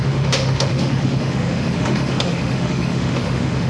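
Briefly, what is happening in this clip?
Kubota RX-203S compact excavator's diesel engine running at a steady speed while the boom, arm and bucket are worked hydraulically, with a few sharp clicks from the machine scattered through it.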